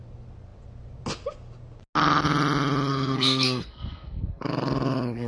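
A small dog, a chihuahua, growling in two long growls. The first starts about halfway through and the second comes near the end, sliding down in pitch as it stops. Before them there is only a faint low hum.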